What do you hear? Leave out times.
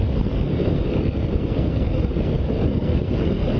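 Motorcycle ridden at steady road speed, heard from an on-board camera: a dense, even low rumble of engine and wind rush that keeps on without a break.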